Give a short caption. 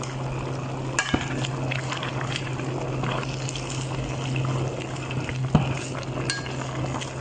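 Chicken pochero, a tomato-sauce stew, simmering in a metal pan with a low bubbling sizzle while a wooden spatula stirs it, knocking against the pan now and then, with a steady low hum underneath.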